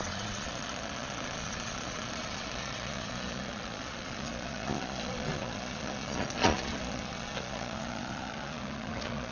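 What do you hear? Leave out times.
Heavy diesel engine of a Caterpillar tracked excavator running steadily while it digs soil and loads a dump truck, its note shifting slightly as it works. A few sharp knocks and clunks stand out.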